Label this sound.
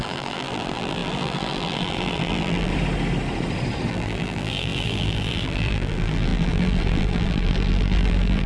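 bus engine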